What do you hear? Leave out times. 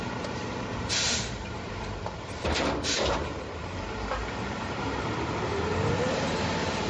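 Peterbilt 520 garbage truck's diesel engine running up to drive the Heil rear loader's hydraulic packer through a cycle on a heavy load.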